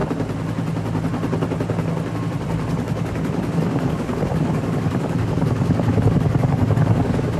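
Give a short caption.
Helicopter hovering low overhead with a steady, rapid rotor chop while it picks up a steel transmission tower section slung beneath it.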